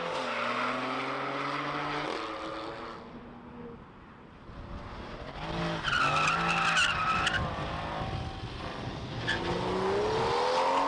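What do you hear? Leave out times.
Modified performance cars accelerating hard away from a junction one after another, engines revving up and shifting through the gears with loud exhausts.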